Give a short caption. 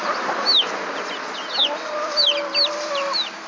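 Young chickens peeping.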